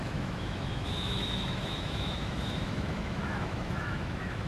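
Roadside traffic ambience with a steady low rumble of passing vehicles. A high, thin tone starts about half a second in and holds for about two seconds, and a few short, bending calls come near the end.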